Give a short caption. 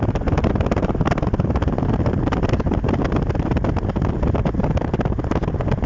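Road and wind noise of a moving car, heard from inside the cabin.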